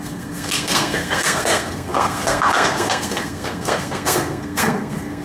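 Paper rustling and crackling as an envelope and card are handled and opened: a string of irregular soft crackles that dies away near the end.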